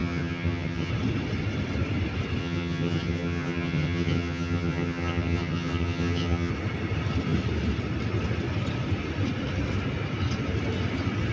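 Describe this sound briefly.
Long freight train of open-top wagons rolling past: a steady rumble of steel wheels on the rails, with occasional clicks over the rail joints.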